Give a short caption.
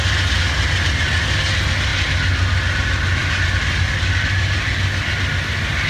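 Amtrak passenger train passing close behind diesel locomotives: a low engine rumble and wheel and rail noise.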